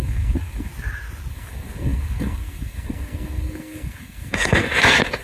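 Young buck deer scuffling as it pulls against twine tangled in its antlers, its hooves striking the ground in a few sharp knocks near the end, over a low wind rumble on the microphone.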